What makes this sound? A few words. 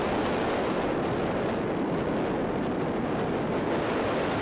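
wind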